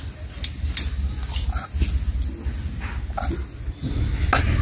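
Scattered scraping and small clicks of bata fish being scaled and cut with a blade, with one sharp click about four and a half seconds in and a low rumble underneath.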